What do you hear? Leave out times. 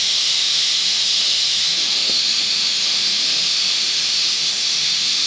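Steam locomotive letting off steam: a loud, steady hiss of escaping steam with no chuffing rhythm.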